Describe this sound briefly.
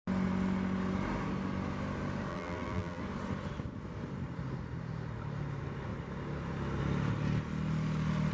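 Motorcycle engine running at low speed, its pitch stepping up and down as the throttle is opened and eased off unevenly.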